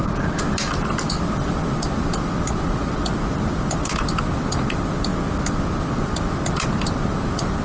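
Irregular clicks of a computer mouse and keyboard, about a dozen sharp clicks spaced unevenly, over faint steady background noise.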